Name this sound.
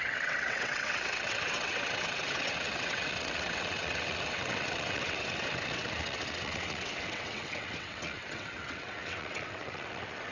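toy train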